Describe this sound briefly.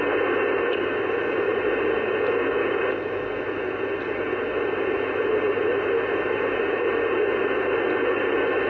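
sBitx transceiver receiving on the 11 m band with no station on.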